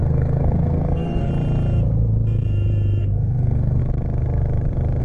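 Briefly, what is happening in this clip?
Royal Enfield Classic 350's single-cylinder engine and exhaust running steadily under way. The note shifts in pitch a few times as the revs change.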